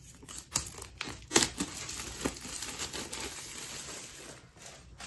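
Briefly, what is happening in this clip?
Clear plastic shrink-wrap being torn and peeled off a cardboard iPad box, crinkling and crackling, with scattered sharp clicks and taps as the box is handled.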